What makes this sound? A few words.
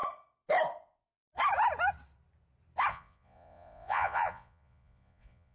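dog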